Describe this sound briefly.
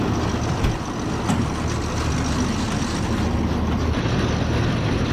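Farm tractor engines running steadily with a silage elevator conveyor carrying chopped corn silage up onto the pile.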